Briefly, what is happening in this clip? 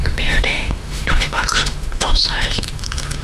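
Bubble gum chewed close to a binaural microphone: wet, crackly mouth sounds and small clicks, mixed with soft rubbing.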